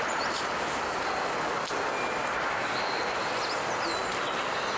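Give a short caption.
Steam-hauled train of LNER Peppercorn A1 Pacific 60163 Tornado pulling away.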